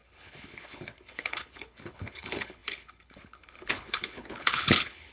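Hard plastic toy pieces being handled: irregular small clicks and taps, with one sharper clack about four and a half seconds in.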